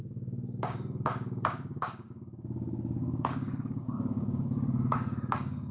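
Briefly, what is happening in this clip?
Wood chisel being struck to chop a mortise in old hardwood: sharp knocks in irregular clusters.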